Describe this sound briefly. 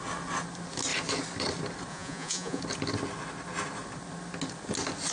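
Craft knife cutting through layered poster board on a cutting mat: irregular sharp clicks and scratches as the blade scores and snaps through the board, over a faint steady low hum.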